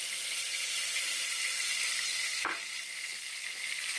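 Chopped spice masala of cumin, chillies, garlic and coconut sizzling in hot oil in a pot as it is added, a steady high hiss. One sharp click a little over two and a half seconds in.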